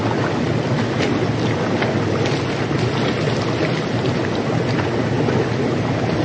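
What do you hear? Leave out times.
Shallow, rocky river running over stones: a steady rush of flowing water.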